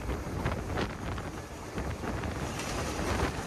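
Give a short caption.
Passenger train running, heard from on board: a steady rumble with wind buffeting the microphone.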